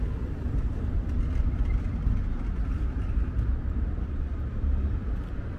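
Cars driving past on a cobblestone street, their tyres giving a steady low rumble over the stones.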